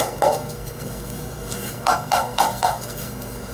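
Two paper cups tapped against each other, making hollow 'tong tong' taps: three quick taps at the start, then four more about one and a half seconds in, each about a quarter second apart. A brief papery rustle near the end.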